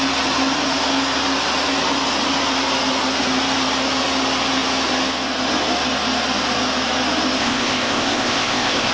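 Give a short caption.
Mortar mixing pump running: a steady mechanical drone with a constant hum and a strong hiss.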